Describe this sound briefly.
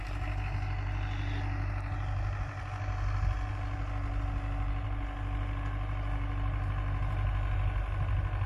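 Belarus 510 tractor's four-cylinder diesel engine running steadily under load as it pulls a tillage implement across the field, growing louder as the tractor approaches.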